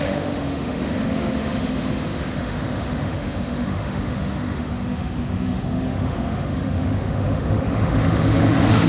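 A field of racing karts' small single-cylinder engines running at speed around the track in a steady drone. It grows louder near the end as the pack comes closer.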